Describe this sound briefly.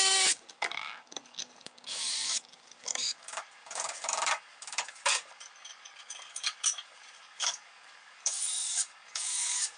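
Cordless drill boring into a brick wall.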